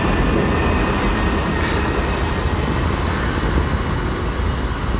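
Steady rumble of passing street traffic, a large vehicle going by with a faint whine on top.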